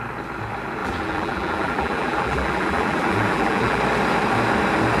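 Plastic electric kettle heating water toward the boil: a steady rumbling hiss that grows louder throughout.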